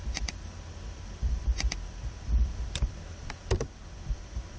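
Sharp clicks of a computer mouse and keys while a web page is refreshed: about eight clicks, most in quick pairs.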